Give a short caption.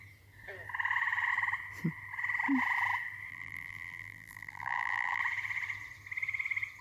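A chorus of frogs calling from a pond.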